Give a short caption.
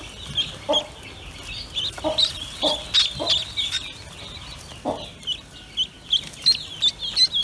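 A crowd of newly hatched ducklings peeping.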